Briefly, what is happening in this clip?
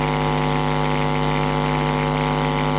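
Steady low electrical mains hum with a buzzy edge, unchanging in level and pitch.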